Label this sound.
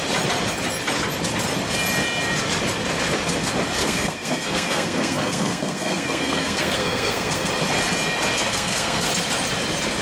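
freight train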